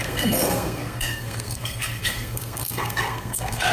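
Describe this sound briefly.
Cutlery and china cups clinking and tapping at a quiet meal: scattered light clicks.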